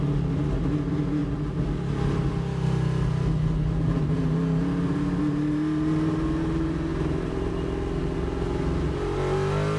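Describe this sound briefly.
Chevrolet Nova race car's V8 engine running hard, heard from inside the cabin. The pitch climbs and falls with the throttle.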